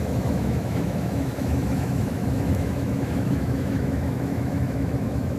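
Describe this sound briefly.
Steady drone of a road vehicle driving at speed, heard from inside the cab: engine and tyre noise with wind rushing past.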